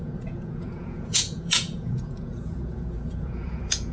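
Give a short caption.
Bean Slider fidget toy's metal halves clicking as they are slid apart and snapped back together: about ten sharp clicks at uneven intervals, several in quick pairs.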